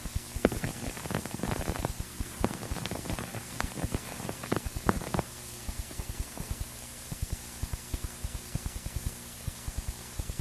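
Noise from an old film print's soundtrack over silent end titles: a steady hum with rapid, even low thumps about five a second. Crackling clicks from dirt and scratches come in from about half a second in and die away about five and a half seconds in.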